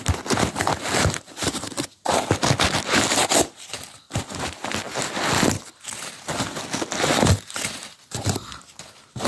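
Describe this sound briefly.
Crumpled packing paper crinkling and rustling in a cardboard box as it is handled and pulled out, in irregular bursts with short pauses between them.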